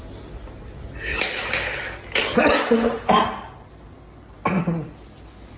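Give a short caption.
A man coughing: a breathy burst.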